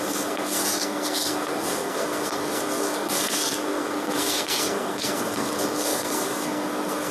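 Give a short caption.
A sheet of paper being folded and creased by hand.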